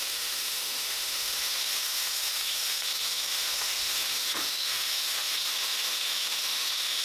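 Sliced mushrooms frying in olive oil in a frying pan: a steady sizzle, with a wooden spoon stirring them through.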